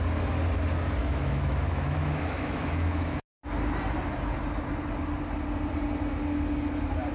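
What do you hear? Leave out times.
City bus diesel engines running at a bus stop, a steady low engine hum over street traffic, in three short shots broken by two brief silences at the cuts. The last shot is of a Mercedes-Benz Citaro.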